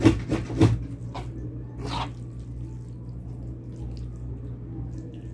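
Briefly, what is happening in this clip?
A person eating close to the microphone: scattered wet mouth clicks and chewing sounds.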